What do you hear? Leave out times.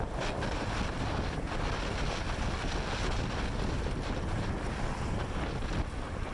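Loud, steady wind rush buffeting the microphone of a handheld camera on a bicycle descending a hill at speed.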